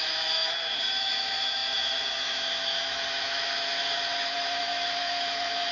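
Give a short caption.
2011 Derbi X-Treme motorcycle engine accelerating hard.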